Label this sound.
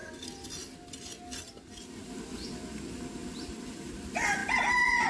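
rooster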